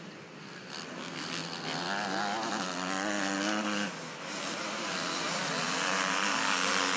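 Motocross dirt bike engines running at high revs as the riders race past, the pitch climbing and dropping as they accelerate and shift. The sound briefly dips about three and a half seconds in.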